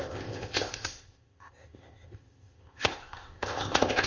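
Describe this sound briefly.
Clicks and knocks of toy train pieces being handled and set down on a hard floor.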